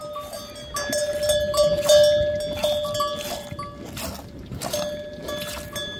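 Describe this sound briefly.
Hand-milking a goat into a metal bowl amid a herd of goats.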